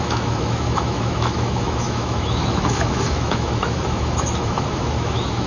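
Small songbirds giving short, high chirps and chip notes a second or two apart, with faint ticks between them, over a steady low background hum.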